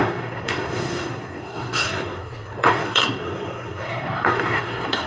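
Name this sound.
kitchen utensils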